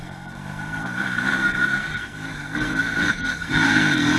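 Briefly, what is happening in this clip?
Enduro motorcycle engine climbing a steep sandy hill, growing louder as it approaches and revving up and down with the throttle.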